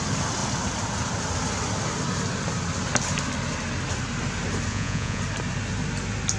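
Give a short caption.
Steady outdoor background noise, a low hum under a hiss.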